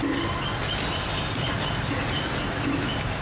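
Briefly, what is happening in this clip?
Outdoor ambience with insects chirping.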